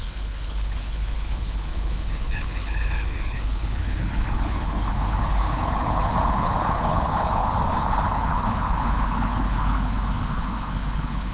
Burland Croft Trail, Trondra, Shetland Islands, UK - Gate, lamb and field
This is a recording featuring a very tame lamb and a creaky gate, heard at Burland Croft Trail; an amazing place run by Tommy and Mary Isbister. Tommy and Mary have been in Trondra since 1976, working and developing their crofts in a traditional way. Their main aim is to maintain native Shetland breeds of animals, poultry and crops, and to work with these animals and the environment in the tried-and-tested ways that sustained countless generations of Shetlanders in the past. The Burland Croft Trail is open all summer, and Mary and Tommy were incredibly helpful when I visited them, showing me around and introducing me to all their animals and also showing me some of the amazing knitwear produced by both Mary, Tommy and Mary's mothers, and their daughter, showing three generations of knitting and textile skill within one family. Tommy and Mary send their wool off to Jamieson & Smith to be scoured and spun, so it was beautiful to see the wool growing on the sheeps' backs.